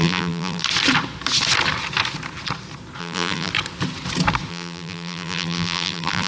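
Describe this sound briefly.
Rustling and soft knocks close to a microphone.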